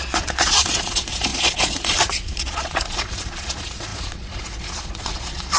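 A product box being worked out of its slide-off sleeve by hand: scattered small scrapes, taps and crinkles of packaging, with one louder scraping rustle near the end.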